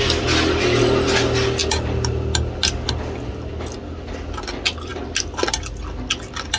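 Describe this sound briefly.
A metal spoon clinking and scraping against a ceramic soup bowl in many short sharp clicks.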